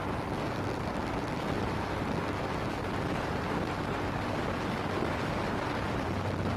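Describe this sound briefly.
Motorcycle riding at a steady speed: a constant engine drone under a heavy rush of wind on the microphone.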